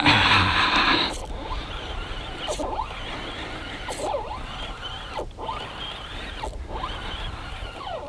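Spinning reel being cranked to retrieve a lure, a steady whirring, gear-like sound with a light rhythmic pulse. It follows a loud rushing noise lasting about a second at the start.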